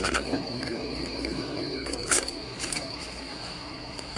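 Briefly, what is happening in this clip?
Crickets trilling steadily at night, with scattered sharp clicks as a small blade tool works at a car window's decal.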